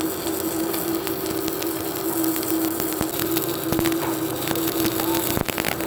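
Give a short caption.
Stick-welding arc from a Boss ARC210E inverter welder burning an electrode on 15 mm steel plate at about 150 A: a steady sizzling crackle with frequent sharp pops, over a steady hum.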